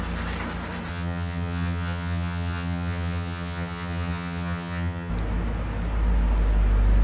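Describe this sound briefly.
Paintbrush working paint on canvas: faint scratching and rubbing strokes over a steady electrical hum.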